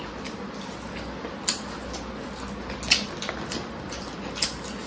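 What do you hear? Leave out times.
Close-miked eating by hand: scattered wet smacks and clicks of chewing, and of fingers squishing rice and dal on the plates, over a low steady background noise.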